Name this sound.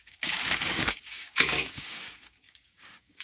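box cutter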